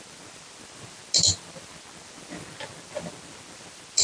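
Computer mouse clicks against near silence: a quick double click about one and a half seconds in, and a single click near the end.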